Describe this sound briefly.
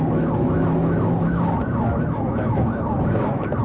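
Emergency vehicle siren in a fast yelp.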